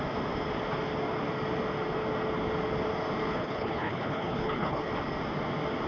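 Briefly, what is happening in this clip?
Jet engines of an Airbus A350-900, its Rolls-Royce Trent XWB turbofans, running as it lines up and begins its takeoff roll.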